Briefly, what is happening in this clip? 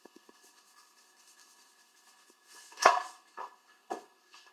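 Spice shaker being shaken over a pan of raw chicken wings: a few short shakes and taps.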